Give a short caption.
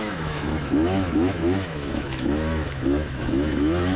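Two-stroke 300 cc engine of a 2024 KTM 300 TBI dirt bike being ridden off-road.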